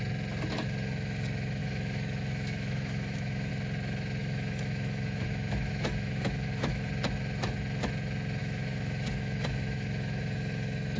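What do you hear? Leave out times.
An engine running steadily at a constant speed.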